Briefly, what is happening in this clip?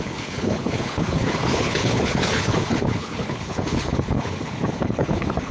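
Passenger train running at speed, with wheels clattering over the track and wind noise.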